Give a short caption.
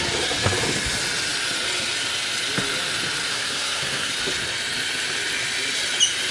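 Cardboard boxes and a metal step ladder being shifted and set down: rustling cardboard with many sharp knocks and clatters.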